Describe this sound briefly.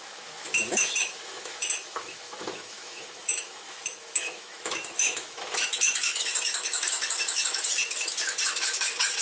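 A metal spoon stirring cornstarch into cold water in a ceramic cup.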